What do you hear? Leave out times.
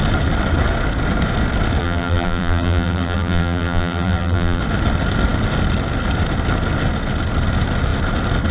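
Honda CRF250 Rally's single-cylinder engine running steadily at highway speed, mixed with heavy wind and road noise on the bike-mounted camera.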